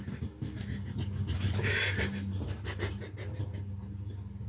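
A man breathing heavily in and out, with one strong breath about two seconds in and a few short clicks just after it, over a steady low hum.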